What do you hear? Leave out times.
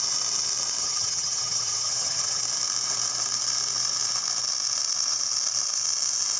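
Electric arc welding a repair bead on a steel sprayer wheel rim.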